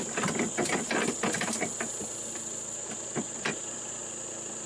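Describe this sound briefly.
Steady high-pitched insect drone.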